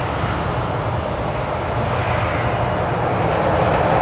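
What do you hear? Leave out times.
Airport apron noise.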